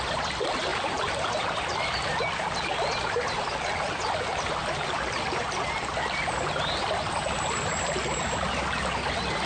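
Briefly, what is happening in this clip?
Steady trickling, stream-like water sound, a dense continuous crackle that never pauses.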